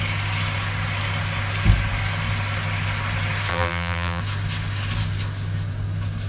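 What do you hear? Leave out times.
Rice noodles sizzling in sauce in a hot non-stick wok.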